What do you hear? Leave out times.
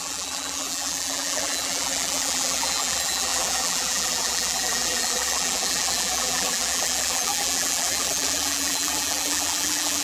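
Fiat-Allis AD20B crawler tractor, fitted with a more powerful replacement Iveco diesel, running under heavy load as it pulls a ripper about a metre deep through tough, rocky soil.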